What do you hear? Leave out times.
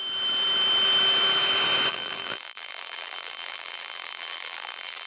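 Power drill boring a hole in the planer's base for a mounting bracket.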